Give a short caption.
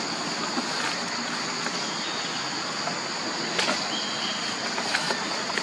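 Steady high-pitched insect chorus droning in the background, with a few faint clicks and rustles scattered through it.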